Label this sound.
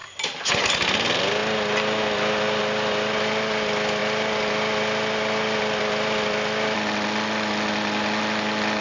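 lawn mower engine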